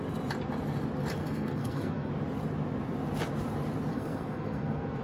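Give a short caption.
Light clicks and taps of steel suspension-arm pieces being handled and fitted against the frame and ball joint, over a steady low hum.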